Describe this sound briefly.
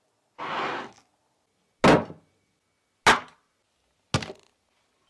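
Clinks and knocks of dishes, utensils and glassware: separate sharp strikes, some ringing briefly.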